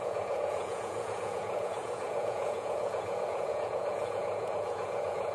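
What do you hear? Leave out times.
Huina remote-control excavator's electric gear motors whirring steadily as the boom and bucket move.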